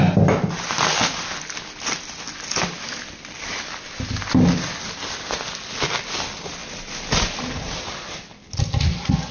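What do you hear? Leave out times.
Clear plastic wrapping crinkling and tearing as it is pulled and cut off rolled PVC marble sheets, with a few louder knocks from handling the rolls.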